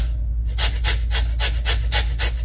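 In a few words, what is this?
zester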